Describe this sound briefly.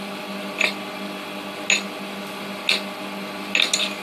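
Metal spoon clinking against a bowl as za'atar is scooped out and spread on croissant dough: about ten sharp, ringing clinks at uneven intervals.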